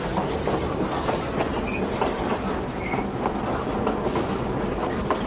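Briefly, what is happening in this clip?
White Pass & Yukon narrow-gauge passenger train running along the track: a steady rumble of wheels on rails, with faint clicks and several brief, high wheel squeals.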